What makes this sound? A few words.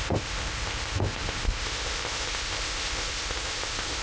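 hammer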